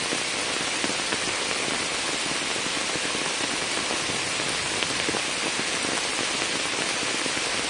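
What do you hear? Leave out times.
Steady rain falling onto standing floodwater and shrub leaves, an even hiss made of countless small splashes.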